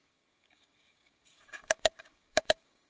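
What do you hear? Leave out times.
FX Impact M3 .22 PCP air rifle firing.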